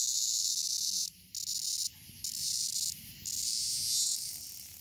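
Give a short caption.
A cicada held between the fingers buzzing loudly, the distress call of a captured cicada.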